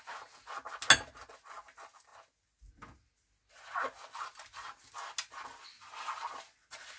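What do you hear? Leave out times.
Dishes being hand-washed in a sink: a soapy sponge scrubbing ceramic cups and bowls in uneven stretches. About five sharp clinks come as dishes knock against each other or the sink, with short pauses between.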